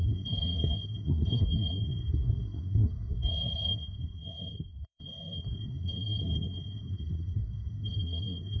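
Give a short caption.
Ceiling-mounted fire alarm beeping a high-pitched tone, short beeps repeating in groups with brief pauses between, over a low rumble.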